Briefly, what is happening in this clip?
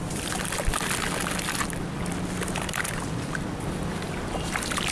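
Water-soaked sandy clay block squeezed and crumbled by hand over a tub of water, crunching and crackling as grit and pieces dribble and splash into the water.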